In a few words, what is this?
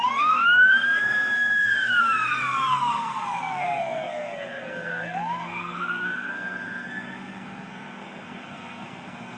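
siren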